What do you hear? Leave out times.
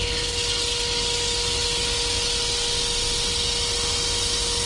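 Wood lathe running with a steady motor hum.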